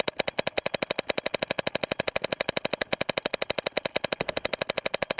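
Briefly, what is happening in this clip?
Paintball markers firing in fast, continuous streams, the shots running together into a steady rattle.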